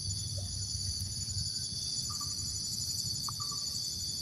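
Steady high-pitched chorus of insects, with a faint low rumble underneath.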